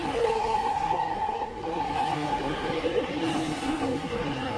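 High Capacity Metro Train (HCMT) electric multiple unit rolling along a platform, its traction motors whining in several tones that slowly fall in pitch, over the rumble of wheels on rail.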